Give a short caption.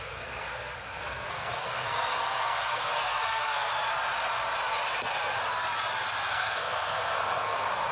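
Stadium crowd noise.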